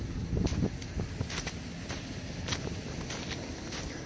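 Footsteps in snow, a soft step about every half second, over a steady low rumble of wind on the microphone.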